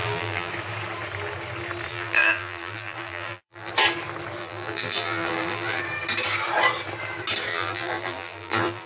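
A metal spatula stirring okra in mustard-paste curry in a metal kadai. It clinks and scrapes against the pan about ten times at irregular intervals, over the low bubbling of the simmering curry.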